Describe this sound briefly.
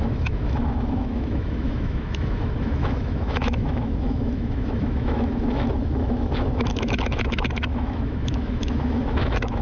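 Mountain bike being ridden, heard on an action camera's microphone: a steady low rumble of wind and tyres rolling, broken by frequent short clicks and rattles from the bike going over bumps.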